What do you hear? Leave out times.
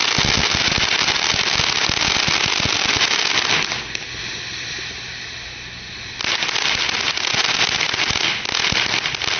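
Ground fountain fireworks spraying sparks: a loud, steady hiss thick with fine crackling.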